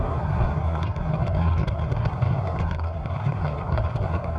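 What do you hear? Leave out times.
Wind rushing over a bike-mounted GoPro's microphone while riding a road bike at speed, mixed with tyre and road noise, in a steady loud rush.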